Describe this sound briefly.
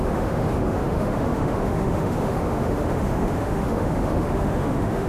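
Steady wind and riding noise on the microphone of a phone mounted on the handlebars of a Honda VTR250 motorcycle cruising at a constant speed, with the motorcycle's V-twin engine running under it.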